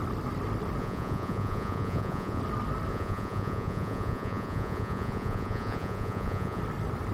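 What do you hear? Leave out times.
Steady cabin noise inside an Airbus A220-300 in flight: the even rush of airflow and the hum of its Pratt & Whitney geared turbofan engines.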